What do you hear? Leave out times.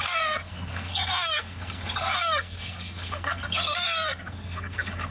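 Chickens clucking.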